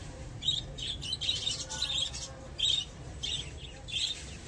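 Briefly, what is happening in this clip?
Budgerigar chirping.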